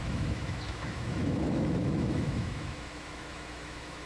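A low, muffled rumble that builds about a second in and fades out by about three seconds, over a faint steady hiss.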